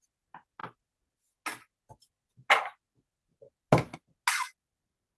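Cardstock being handled on a paper trimmer: a series of short paper slides and light taps as pieces are picked up and laid down, with a louder knock about four seconds in.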